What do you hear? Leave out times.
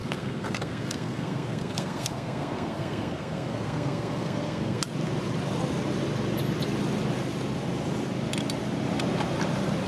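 Steady low background hum, like a distant motor, with a few faint sharp clicks scattered through it.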